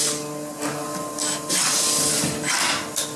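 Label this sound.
screw gun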